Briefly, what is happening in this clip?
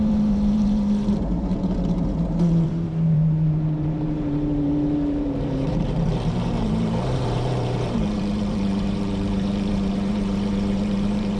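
Lamborghini Aventador SVJ's V12 through a Novitec exhaust, heard from inside the cabin while driving in town.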